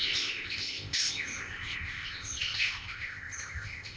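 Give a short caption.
Pacific blue parrotlet chirping and squawking, mixed with many short sharp clicks.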